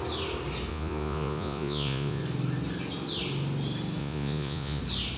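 A bird calling in the background: four short chirps, each falling in pitch, about a second and a half apart. Under them is the low bubbling of coconut milk boiling with the freshly added rice.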